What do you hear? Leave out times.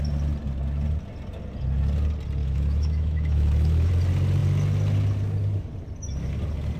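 BMP-1-type tracked armoured vehicle driving and pivoting.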